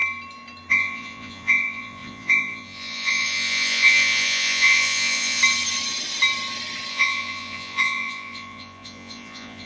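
Metra commuter train arriving, a warning bell ringing steadily about once every three-quarters of a second. From about two and a half seconds in, a loud hiss and rumble rise as the cab car and coaches pass close by, fading near the end while the bell keeps ringing.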